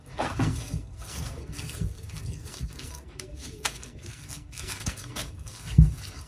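Cling film crinkling and rustling as hands handle a film-lined patty mould and press minced chicken into it, with a soft low thump about five and a half seconds in.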